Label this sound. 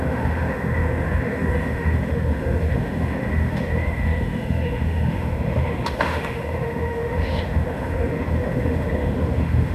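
rumble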